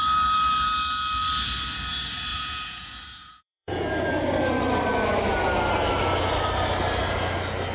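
Jet aircraft engines in two clips. First a steady turbine whine with several high tones, fading out about three seconds in. After a brief cut to silence, a jet passes by with a roar and a whine falling in pitch.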